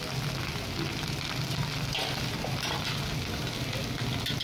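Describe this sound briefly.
Metal spatula scraping and clanking against a large steel wok as rice is stirred and tossed, over a steady sizzle of frying and a low rumble underneath.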